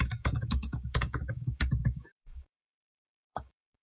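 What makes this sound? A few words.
keyboard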